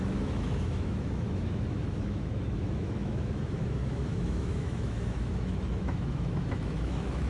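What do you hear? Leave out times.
Loud, steady road traffic noise: car and motorcycle engines and tyres in slow city traffic, with a heavy low rumble throughout.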